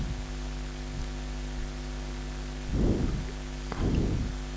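Steady low electrical hum, with two dull low thumps about a second apart near the end.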